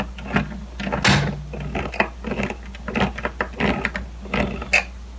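Irregular clicks and ticks from a 3D Systems Cube 3 filament cartridge's feed gear being turned by hand with a small screwdriver, with one louder click about a second in. The gear is being worked to manually advance jammed filament through the feed tube.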